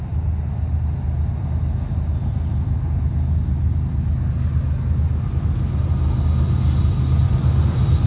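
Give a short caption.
Norfolk Southern diesel freight locomotives approaching, a steady low engine rumble that grows gradually louder as the train draws near.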